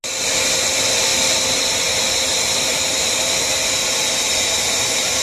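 Charcoal forge fire under a forced-air blast: a steady rushing of blown air and fire, with a faint steady whine from the blower running through it. It starts abruptly a moment in.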